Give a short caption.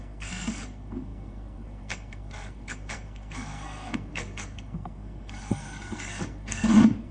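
Screws being driven through a metal strap and wooden block into plastic drywall anchors, in several short runs, among clicks and knocks of the parts being handled.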